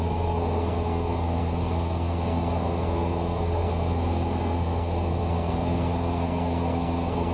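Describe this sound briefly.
Cessna 150's four-cylinder Continental O-200 engine and propeller droning steadily in flight, heard from inside the cockpit.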